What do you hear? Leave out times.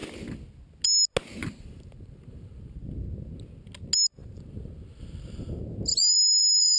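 Gundog whistle blown in shrill, steady blasts.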